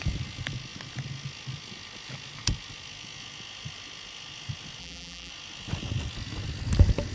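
Low rubbing and rustling from a cat being stroked and nuzzling a rubber grooming brush on a fleece blanket, with a sharp knock about two and a half seconds in and a louder thump about six and a half seconds in.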